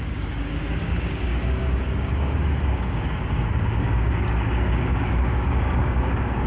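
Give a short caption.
Car driving, heard from inside the cabin: a steady low engine and tyre rumble with road noise.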